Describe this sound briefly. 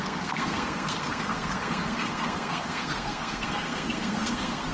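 Small patio water fountain trickling steadily, water splashing into its basin.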